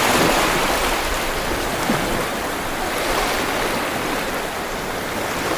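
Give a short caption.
Small sea waves breaking and washing up a sandy beach.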